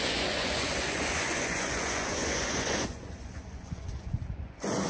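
Hand-truck-mounted snow pusher blade scraping along an asphalt driveway as it shoves heavy wet snow: one continuous scrape for about three seconds, then a second, shorter scrape near the end.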